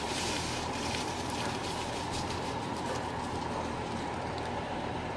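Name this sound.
pouring seasoning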